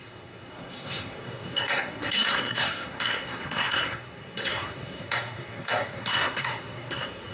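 Metal ladle stirring thick dal in a metal cooking pot, knocking and scraping against the pot's side and bottom in a dozen or so irregular clinks.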